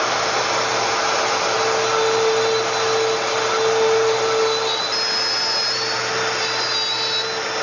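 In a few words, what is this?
router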